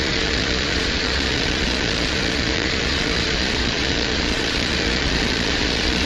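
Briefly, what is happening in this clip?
Playback of the 1982 Soviet Venera lander's audio recording from the surface of Venus: a steady hiss with a low hum and a few faint steady tones under it, unchanging throughout.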